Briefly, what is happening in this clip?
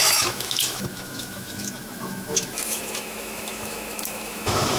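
Kitchen work sounds.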